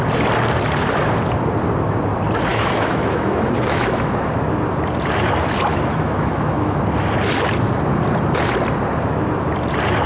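Water lapping in small waves, with a soft splash every second or two over a steady wash.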